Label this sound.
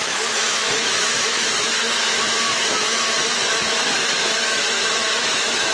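kart engine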